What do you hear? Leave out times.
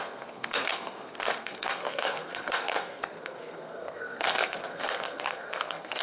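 Plastic Rubik's Cube being turned by hand.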